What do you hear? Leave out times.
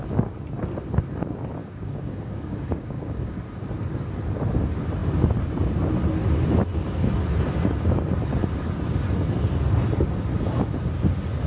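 Steam-hauled train running and picking up speed, heard from a carriage window.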